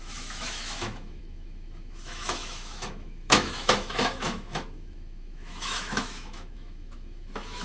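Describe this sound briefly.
Metal trays of shredded zucchini being slid one after another into the rack of a Cosori food dehydrator.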